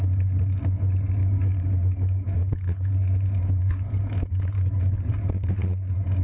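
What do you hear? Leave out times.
Loud, steady low rumble of wind and road vibration on a bicycle seat-post-mounted GoPro Hero 2 action camera while riding through city traffic, with a few brief clicks from bumps.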